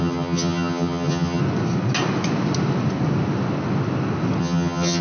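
Metal tongs clicking and tapping against a frying pan several times while chicken thighs are laid in, the sharpest clicks about two seconds in and near the end, over a steady low hum of kitchen ventilation.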